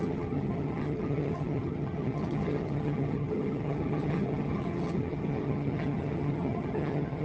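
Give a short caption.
Steady cabin noise of an Airbus A340-600 in descent, heard from a window seat beside the wing: the rumble of its Rolls-Royce Trent 500 engines and airflow.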